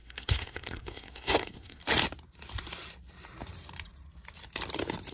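A foil trading-card pack wrapper being crinkled and torn open by hand, in a series of short rips and crinkles.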